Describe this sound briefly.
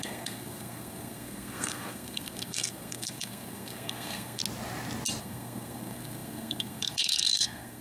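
Small plastic building bricks clicking and clattering as pieces are handled and pressed together: scattered sharp clicks.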